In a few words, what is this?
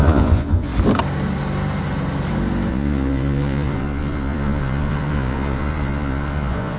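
snowmobile engine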